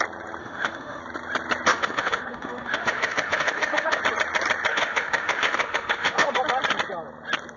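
Airsoft guns firing: rapid, irregular cracks of shots, several a second, with a short lull about six and a half seconds in.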